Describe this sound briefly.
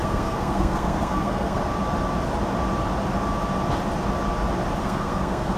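Cabin sound of a SEPTA GE Silverliner IV electric commuter railcar slowing into a station.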